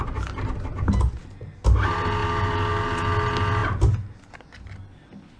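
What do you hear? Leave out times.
Cricut cutting machine running: a low motor hum with small clicks.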